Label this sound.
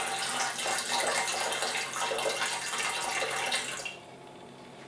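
pouring water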